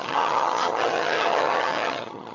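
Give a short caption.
Workshop handling noises under a scooter: a brief scrape.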